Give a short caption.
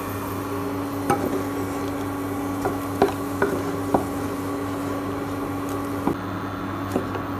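A wooden spoon scraping and knocking against a nonstick kadai, with about a dozen short, irregular knocks as fried potato cubes are scooped out. Under it run a faint sizzle of hot oil and a steady hum.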